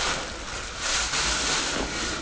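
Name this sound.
plastic bag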